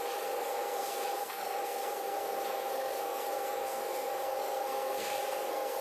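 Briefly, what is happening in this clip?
Toilet roll rewinding machine running: a steady whine of several held tones over a constant hiss, unchanging throughout.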